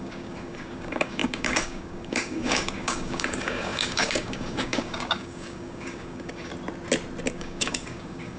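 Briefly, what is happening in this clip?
Light metallic clicks and taps as the screw-down caseback of a stainless steel watch is unscrewed and lifted off and the case is handled.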